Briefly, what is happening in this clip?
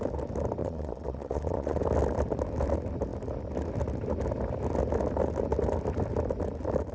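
Mountain bike rattling over a rough dirt trail at speed: continuous tyre and frame noise with many small irregular knocks and clatters.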